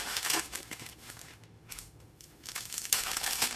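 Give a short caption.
Foil wrapper of a trading-card pack crinkling and tearing as it is ripped open by hand, in several bursts of crackly rustling.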